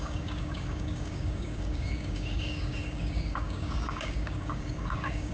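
Wet squelches and small clicks of hands handling skewered squid in a spice marinade, with a few sharper clicks around three and a half to four and a half seconds in, over a steady low hum and faint bird chirps.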